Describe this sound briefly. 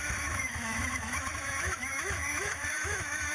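Two-stroke CMB91RS nitro-methanol engine of a radio-controlled offshore race boat running at high revs under a steady rush of water.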